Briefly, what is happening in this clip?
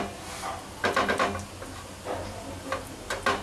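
A steady low kitchen background.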